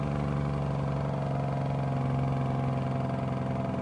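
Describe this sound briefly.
Heavy diesel dump truck engine pulling steadily under load, heard from inside the cab.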